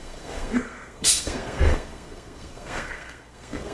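A barefoot karate front kick in a cotton gi on a wooden floor. There is a short, sharp hiss a little over a second in, then a low thump about half a second later as the kicking foot comes down, with fabric rustle around them.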